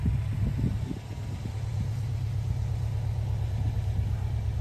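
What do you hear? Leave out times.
Subaru WRX STI's turbocharged 2.5-litre flat-four engine idling steadily with a low, even pulse.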